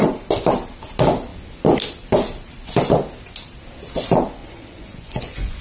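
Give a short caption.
Stiletto-heeled pumps clicking on a wooden floor while walking.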